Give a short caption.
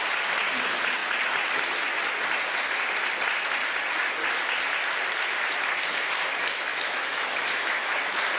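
Audience applauding, starting at once and holding steady.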